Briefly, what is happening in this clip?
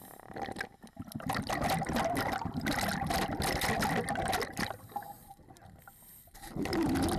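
Scuba diver breathing underwater.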